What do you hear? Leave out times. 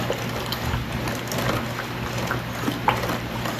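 Wooden spoon stirring a thick sauce in a stainless steel pot.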